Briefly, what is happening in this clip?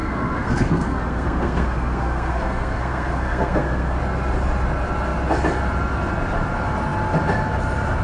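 Ise Railway diesel railcar running along the line, heard from inside the car.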